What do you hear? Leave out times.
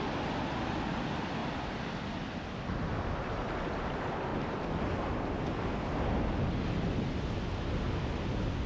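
Ocean surf breaking and washing up the sand, a steady rush of water, with wind buffeting the microphone.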